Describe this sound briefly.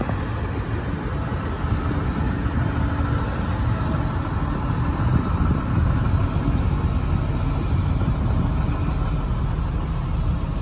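Fendt 936 Vario tractor's six-cylinder diesel engine running steadily at idle.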